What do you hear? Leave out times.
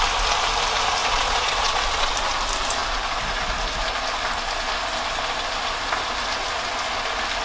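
Seasoned bracken fern sizzling in two frying pans as the juices it releases bubble off: a steady frying hiss with scattered crackles.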